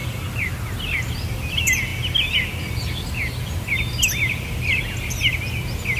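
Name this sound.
birds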